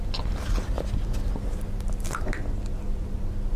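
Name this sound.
clicks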